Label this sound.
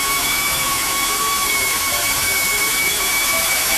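machine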